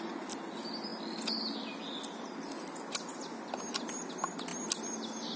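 Scandi-ground puukko knife carving a wooden branch, with several sharp clicks as the blade bites and shaves. Small birds chirp throughout, with a quick run of high chirps partway through.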